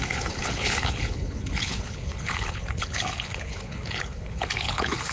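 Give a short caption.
Hands squelching and groping through wet pond mud, in faint irregular bursts with small wet clicks.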